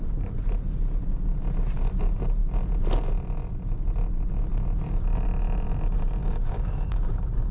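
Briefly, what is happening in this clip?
A car or truck driving: a steady, loud low rumble of engine and road noise, with scattered knocks and rattles.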